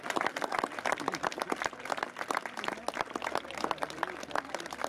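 A small crowd applauding: irregular, distinct handclaps, several a second.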